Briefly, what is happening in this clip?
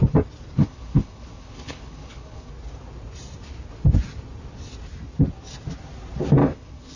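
Scattered knocks and clacks of a steel block and a metal combination square being set down and shifted on a wooden workbench.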